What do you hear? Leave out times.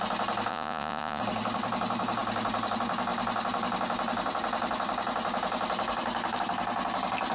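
Vibration-plate exercise machine running, a steady, rapid pulsing buzz.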